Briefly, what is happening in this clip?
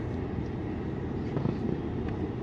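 Steady low rumble inside a Boeing 747-400's passenger cabin on the ground, with scattered short clicks and knocks.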